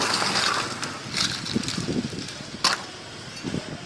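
Ice being scooped from a cooler of crushed ice into a plastic cup, crunching and rattling in short bursts, with a sharp clack about two and a half seconds in.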